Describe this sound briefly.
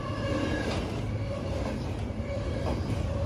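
Double-stack intermodal freight train rolling past close by: a steady rumble of container flatcars on the rails, with a steady ringing squeal from the wheels and a rapid clatter of wheels over the track.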